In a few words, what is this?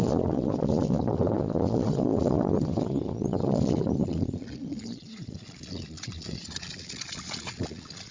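wind, dog wading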